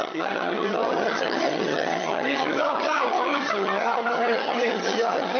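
Crowd chatter: many people talking at once around tables, several voices overlapping continuously.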